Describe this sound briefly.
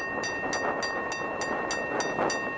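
Diesel freight locomotive's chord air horn sounding four blasts.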